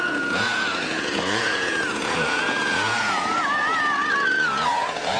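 Chainsaw engine revving up and down over and over, with a high wavering whine over it.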